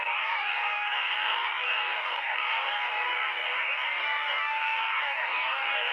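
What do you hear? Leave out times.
STIHL 070 two-stroke chainsaw ripping a hardwood Merbau log lengthwise under full throttle.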